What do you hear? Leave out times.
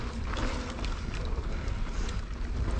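Wind buffeting the camera microphone with a steady low rumble as an electric mountain bike is ridden fast downhill on a dry dirt trail. Tyres run over loose dirt, and frequent sharp clicks and knocks come from the bike rattling over bumps.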